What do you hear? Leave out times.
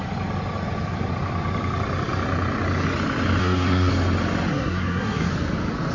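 An engine running steadily at idle.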